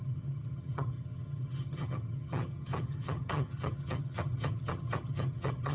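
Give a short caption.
Kitchen knife slicing a leek on a plastic cutting board: a couple of single knocks.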